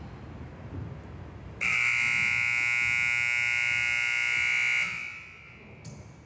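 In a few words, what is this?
buzzer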